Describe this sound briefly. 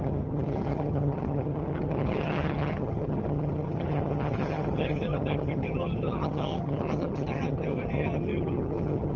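Loud, steady wind noise buffeting a phone's microphone, with the sea rushing below.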